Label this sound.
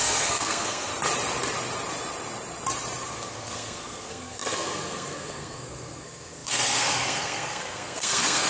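badminton racket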